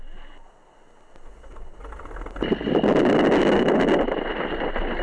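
1946 North American Navion's piston engine being started: the starter cranks it over with a rhythmic chugging, and about two and a half seconds in the engine catches and keeps running loudly.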